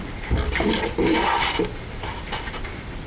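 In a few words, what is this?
handling noise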